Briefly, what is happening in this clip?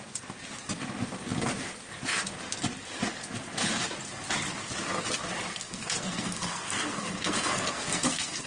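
Cavers scrambling through a low rock passage: irregular knocks, clatter and scraping of boots, knees and gear on loose stones and rock.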